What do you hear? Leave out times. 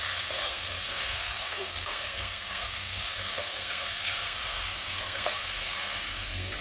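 Chopped tomatoes and onion-spice masala sizzling in hot oil in a wok, stirred with a silicone spatula: a steady sizzle with occasional light scrapes and taps of the spatula against the pan.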